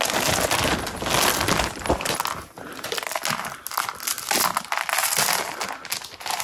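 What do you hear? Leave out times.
Irregular rustling, scraping and crunching from a climber moving over a rocky mountain path, with clothing and gear rubbing close to the microphone.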